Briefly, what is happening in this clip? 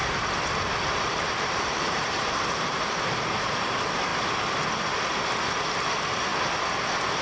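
A steady, even rushing noise with no beat or tune, unchanging throughout.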